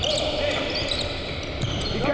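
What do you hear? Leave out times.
Basketballs bouncing on a hardwood gym floor with sneakers squeaking, and players' voices calling out, all echoing in a large gym.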